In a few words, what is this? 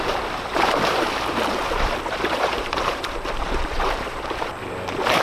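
fish splashing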